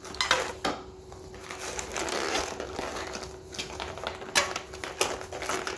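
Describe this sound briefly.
Doll packaging, plastic and cardboard, rustling and crinkling in irregular bursts with small clicks as the doll is worked free of the ties holding it in its box.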